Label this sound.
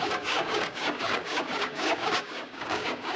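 handsaw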